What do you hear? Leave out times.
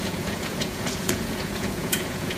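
Steady low rumble of a large pot of water heating for a seafood boil, with a few scattered light clicks.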